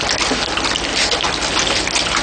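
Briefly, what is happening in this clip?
Several young puppies lapping and smacking at their first soft food in a metal bowl: quick, irregular wet clicks and slurps, many overlapping.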